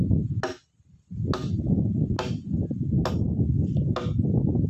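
A hand tool striking in a steady rhythm, a little under one blow a second, as work on wooden posts goes on; each blow is sharp with a brief ring, over a steady low rumble.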